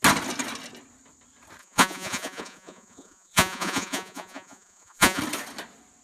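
Sledgehammer smashing an old charcoal grill: four heavy strikes about a second and a half apart, each followed by clattering and rattling of the bent sheet-metal body and loose parts. Insects drone steadily in the background.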